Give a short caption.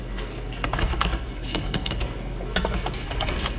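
Computer keyboard keys clicking in short, irregular runs as a web address is typed.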